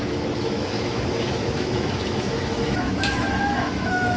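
A rooster crowing once in the background about three seconds in: one long call that steps down in pitch toward its end, over a faint steady hum, with a sharp click just before it.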